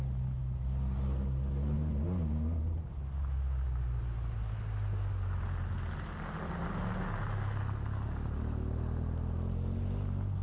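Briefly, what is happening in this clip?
Off-road 4x4's engine pulling along a rough dirt track, its revs climbing and dropping again several times.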